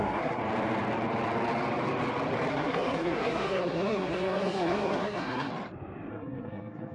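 Display aircraft flying overhead with a loud, steady engine roar. About five and a half seconds in it cuts suddenly to a quieter, duller engine sound from a formation of jets.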